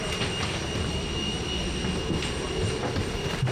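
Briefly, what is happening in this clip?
Steady machinery hum with a constant high whine inside a KC-135R's cargo cabin, with scattered light knocks and clatter from people moving about.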